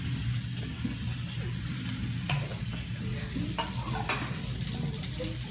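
Kitchen tap running in a steady hiss, filling a gallon container with water for rinsing the bottles. A few light clicks and knocks about a third of the way in and past the middle come from plastic bottles and caps handled on the stone countertop.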